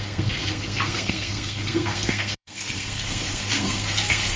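Fish frying in hot oil, a steady crackling sizzle over a low hum, cutting out completely for a moment a little past halfway.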